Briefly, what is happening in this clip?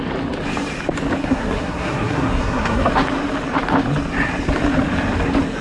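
Mountain bike rolling along a dirt singletrack: a steady tyre hum over a low rumble.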